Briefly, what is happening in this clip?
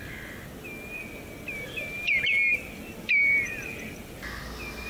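Common redshank flight calls.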